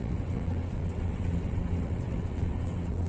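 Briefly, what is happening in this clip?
Tourist train riding along steadily, its engine humming low under a constant running rumble with small rattles and clicks.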